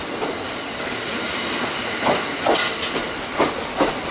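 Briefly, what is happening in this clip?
TRAIN SUITE Shiki-shima (JR East E001 series) pulling in past the platform.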